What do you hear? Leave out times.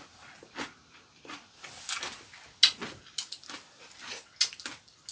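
Two people eating: chewing and mouth sounds, with scattered clicks of chopsticks against bowls and plates.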